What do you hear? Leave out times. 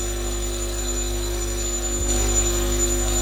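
Steady electrical hum and hiss with a thin high whine, and no drum hits.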